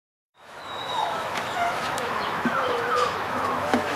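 Belgian Malinois puppy whining in short cries that rise and fall in pitch over steady outdoor background noise, the sound fading in about half a second in.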